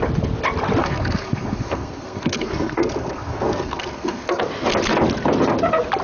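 Aluminium rowboat being rowed: oars dipping and splashing in the water, with irregular knocks, and wind on the microphone. A louder cluster of splashes and knocks comes about four and a half seconds in.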